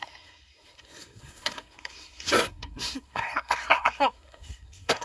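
Wooden chopsticks clicking and scraping against a metal cooking pot while eating, in scattered sharp knocks. A few short vocal sounds come about halfway through.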